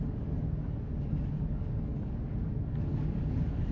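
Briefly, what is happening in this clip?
Volvo B7RLE bus running along the road, heard from inside the passenger saloon.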